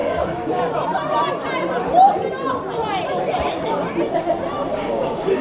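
Several people chattering at once, the voices overlapping too much for words to be made out, with one voice briefly louder about two seconds in.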